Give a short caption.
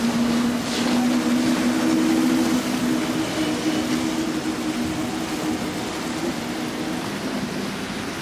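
A center console boat's engines running as it passes, heard as a steady hum over wind and water noise.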